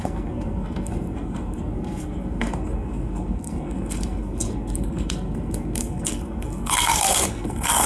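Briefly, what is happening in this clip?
Close-miked eating.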